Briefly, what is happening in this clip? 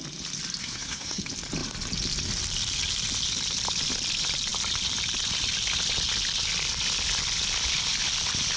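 Small whole octopuses sizzling in hot oil in a wok.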